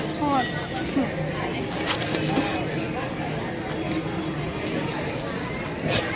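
Indistinct voices of children and other people, with a couple of brief clicks about two seconds in.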